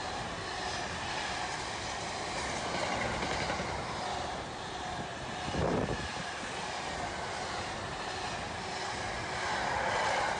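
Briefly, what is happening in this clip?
Container freight train's flat wagons rolling past, a steady loud clatter of wheels on the track.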